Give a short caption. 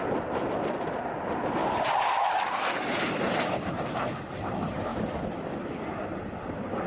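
Jet noise from RAF Panavia Tornado jets and their twin RB199 turbofan engines, flying low past in turn. The loud sound swells and fades several times, sliding in pitch as each jet goes by.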